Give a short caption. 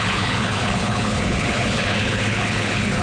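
Tractor pulling a loaded silage trailer, its engine running steadily with a low hum and a thin steady whine above it.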